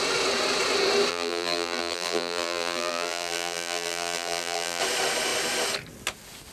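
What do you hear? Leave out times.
Cordless drill turning a tapered Helicoil thread tap into a bolt hole in a soft aluminium subframe.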